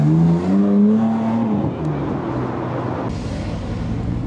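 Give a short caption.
Performance cars driving off one after another, engines revving up and dropping back in several sweeps. Among them are a BMW M3 saloon's V8 and a BMW M4's twin-turbo straight-six.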